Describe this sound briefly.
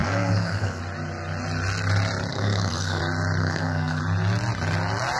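Monster truck engine revving hard, its pitch climbing and falling again and again as the throttle is worked on and off.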